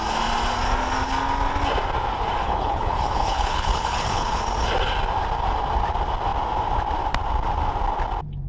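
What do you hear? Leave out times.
BMW M4's S55 twin-turbo inline-six accelerating hard through several pulls, the revs rising each time, through resonated equal-length midpipes with the stock catted downpipes and competition muffler.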